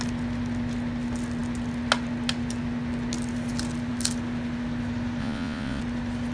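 A few light clicks of beads and metal costume jewelry being handled and picked through by hand, over a steady low hum.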